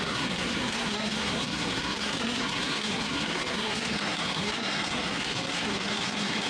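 Diesel engine of a Komatsu PC78 mini excavator running steadily close by, with a fast, even clatter. A reversing beep stops just after the start.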